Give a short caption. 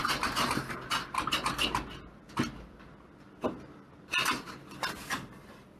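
Metal shears cutting a thin powder-coated iron (GI) sheet along a marked line: repeated metallic snipping and crunching. It comes in two runs.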